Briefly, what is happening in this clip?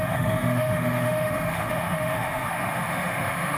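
BMW M3 race car's engine heard from inside the stripped cockpit, running hard under racing load, its pitch climbing and stepping with gear changes.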